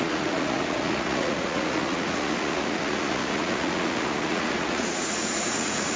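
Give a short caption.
Subway train running, a steady loud rumble of wheels on rail.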